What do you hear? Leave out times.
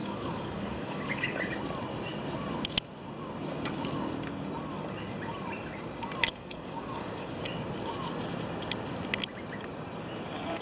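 Outdoor ambience dominated by a steady, high-pitched insect drone.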